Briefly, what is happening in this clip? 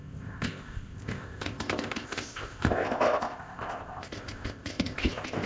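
Paintball markers firing: scattered pops throughout.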